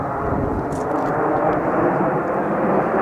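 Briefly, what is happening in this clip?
Formation of Dassault/Dornier Alpha Jets passing overhead: the steady rushing jet noise of their twin turbofan engines, growing slowly louder as they pass.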